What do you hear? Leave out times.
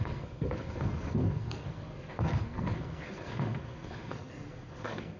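Footsteps and shoe scuffs on a wooden sports-hall floor as two fencers step and circle, a handful of short, irregular footfalls over quiet room sound.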